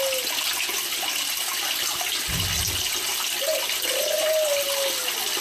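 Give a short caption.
Water from a small garden-pond waterfall running and trickling steadily, while a dove coos over it.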